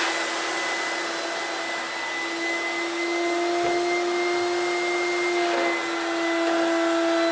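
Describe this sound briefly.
A few light clicks and knocks.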